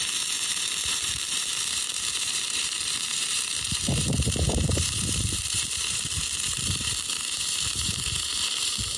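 Stick-welding arc of a 3/32-inch 7014 electrode run on DCEN, burning steadily along a horizontal bead. About halfway through, a louder low knocking lasts for about a second.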